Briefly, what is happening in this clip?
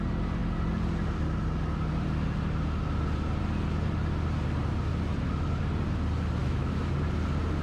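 Can-Am Renegade 1000 ATV's V-twin engine running under way while the quad splashes up a shallow creek.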